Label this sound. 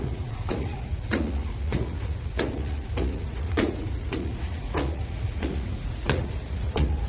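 footsteps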